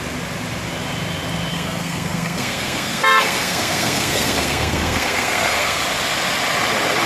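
Traffic on a rain-wet road: a steady hiss of rain and tyres with engines running, and one short vehicle horn toot a little over two and a half seconds in, the loudest sound. The hiss grows toward the end as vehicles pass close.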